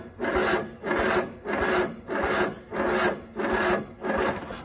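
Electric starter on a Craftsman LT2000 riding mower slowly cranking its badly damaged Briggs & Stratton engine, a rasping churn that surges about twice a second and never catches. The engine is not spinning over correctly, which the owner puts down to major internal damage, with the pistons hitting the cylinder walls.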